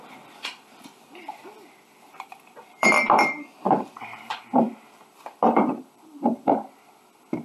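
Ceramic coffee mugs clinking and knocking against each other and on a wooden table as they are set down upside down and shuffled. A quick series of knocks begins about two and a half seconds in.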